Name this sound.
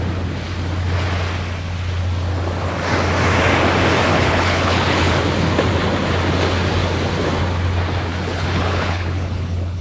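ocean waves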